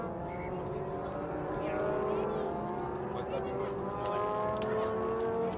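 A motor vehicle engine accelerating through its gears, its pitch climbing slowly, dropping back at each change and climbing again, then fading out just before the end.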